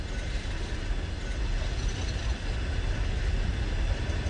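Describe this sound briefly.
Passenger train carriage rolling on the track and gathering speed after departure, its rumble growing steadily louder.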